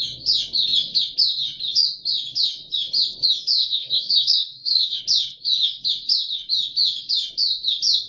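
A caged white-eye (mata puteh) singing a long, rapid run of high chirping notes, about four a second, broken only by a brief pause near the end.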